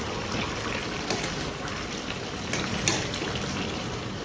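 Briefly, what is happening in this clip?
Pork curry bubbling and sizzling in a frying pan on a gas flame, as garlic is stirred in with metal spoons knocking and scraping against the pan.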